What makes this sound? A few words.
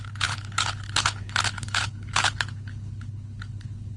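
Rubik's cube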